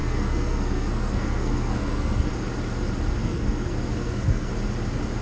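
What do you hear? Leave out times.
Car engine idling steadily with the vehicle standing still, with a few faint knocks now and then.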